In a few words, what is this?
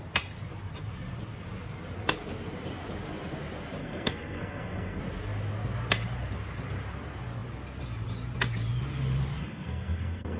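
hoe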